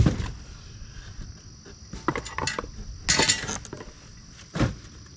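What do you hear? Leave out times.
Bagger kit parts being handled and lifted out of a cardboard box.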